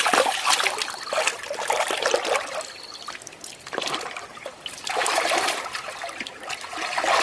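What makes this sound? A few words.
water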